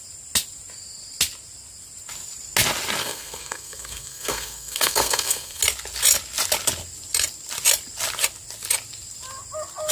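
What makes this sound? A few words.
hand tool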